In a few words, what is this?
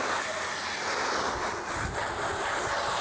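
hose spray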